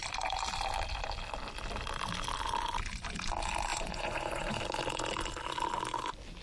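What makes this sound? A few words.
pouring liquid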